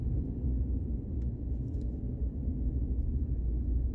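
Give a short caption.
Steady low rumble of a vehicle in motion, like a car's road and engine noise.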